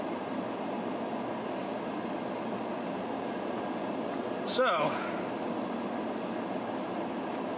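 Car air-conditioning fan blowing steadily inside the car's cabin, an even hiss with no engine note in it.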